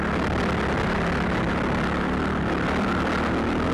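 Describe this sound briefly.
Motorcycle engine running under way, its pitch rising and falling as the throttle opens and closes.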